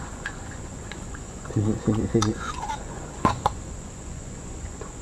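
Steady high-pitched drone of insects such as crickets or cicadas, with a brief low mumble of a man's voice about one and a half seconds in and a couple of sharp clicks a little after the middle.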